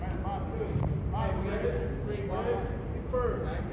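Indistinct voices in a gymnasium, with one sharp thump about a second in.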